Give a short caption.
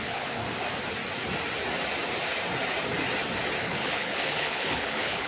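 A pressure washer's high-pressure water jet rinsing foam and wheel cleaner off a car's alloy wheel and bodywork: a steady hiss of spraying water.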